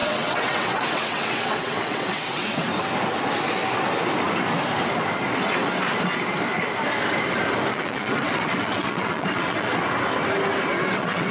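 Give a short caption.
Narrow-gauge steam train passing close at low speed.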